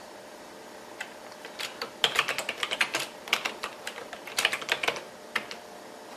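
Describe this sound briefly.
Computer keyboard typing: a few single keystrokes.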